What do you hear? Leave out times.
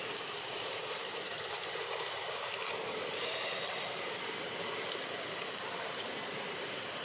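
Steady high-pitched drone of insects.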